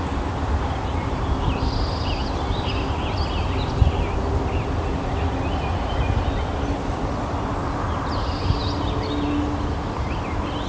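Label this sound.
bird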